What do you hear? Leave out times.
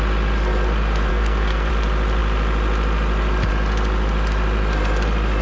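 Woodland Mills HM130Max portable band sawmill running steadily, its gas engine under load as the blade saws through a log.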